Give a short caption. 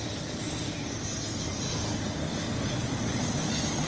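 Double-stack intermodal freight cars rolling past at close range: a steady rumble of steel wheels on rail, with high-pitched squeals from the wheels that come and go.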